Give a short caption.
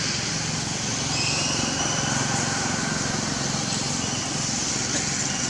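Steady outdoor background noise, a low rumble with a hiss over it.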